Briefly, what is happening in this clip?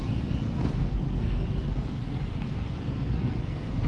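Busy city street ambience: steady traffic noise with voices of passers-by talking.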